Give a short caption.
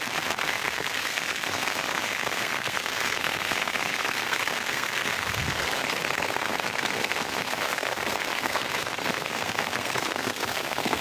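Steady rain falling on the ground and roofs, an even hiss.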